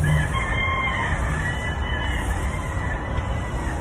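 A rooster crowing: one long drawn-out call lasting about three seconds, over a steady low background rumble.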